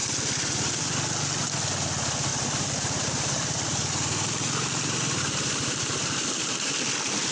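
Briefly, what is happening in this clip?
Water gushing steadily out of a borewell casing at ground level and splashing over the grass. The bore is overflowing from risen groundwater.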